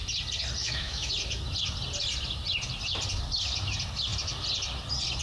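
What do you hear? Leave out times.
Many small birds chirping continuously, a dense high-pitched twittering over a faint low background rumble.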